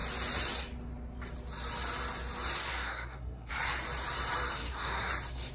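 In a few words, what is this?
concrete tools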